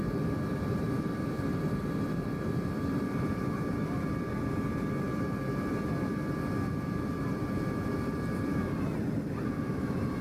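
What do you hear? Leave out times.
Inside the cabin of a Boeing 737-300 climbing after takeoff: the steady deep rush of air and its CFM56-3 turbofan engines.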